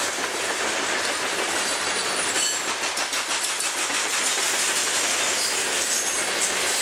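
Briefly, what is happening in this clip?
Loaded grain hopper cars of a freight train rolling past close by: a steady rumble and rattle of steel wheels on the rails. A few brief high-pitched squeals from the wheels break through now and then.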